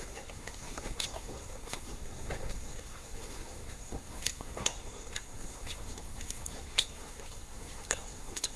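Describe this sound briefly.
Close-miked wet chewing, biting and lip-smacking of a person eating rice and fish head curry with their hands, full of small sharp mouth clicks. A faint steady high whine runs underneath.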